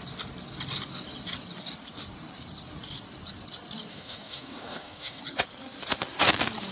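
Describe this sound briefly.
Ultrasonic dental scaler running with a steady, high-pitched hiss from its tip and water spray as it scales calculus off a dog's teeth.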